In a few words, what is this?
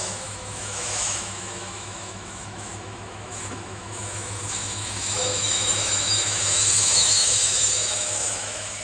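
spray gun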